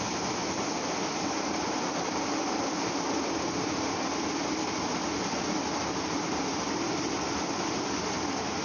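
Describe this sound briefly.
MTR M-Train electric multiple unit running at speed through a tunnel, heard from inside the carriage: a steady, loud noise of wheels on rails.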